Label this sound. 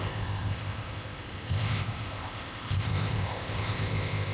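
tractor engine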